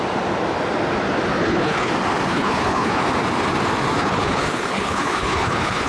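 Mountain stream rushing over rocks through small cascades, a steady even rush of water.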